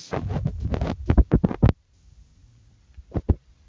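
Low rumbling thumps on the microphone for about a second and a half, then quiet with a few small clicks near the end.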